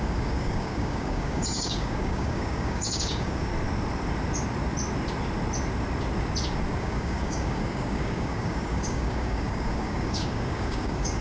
Roche Merveilleuse, Réunion - Calme de la forêt sans le tourisme héliporté (matin)
Les oiseaux ont encore l'habitude de ne pas être actifs aux horaires habituellement occupé par les hélicoptères.